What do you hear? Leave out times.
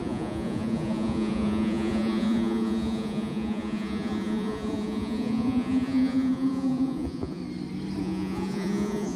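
Formula 2 cars' turbocharged V6 engines passing one after another while braking for a corner. Several engine notes overlap and slide down and up as the cars brake and change gear.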